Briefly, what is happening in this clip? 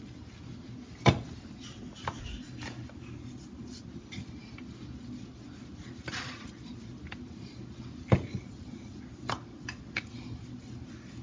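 Rolling pin working dough on a granite countertop: soft rubbing with scattered light knocks and taps.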